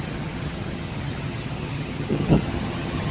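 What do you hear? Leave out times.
Outdoor ambience.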